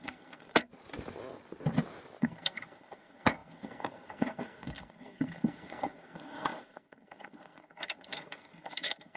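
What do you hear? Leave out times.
A boxy vintage film device handled close to the microphone.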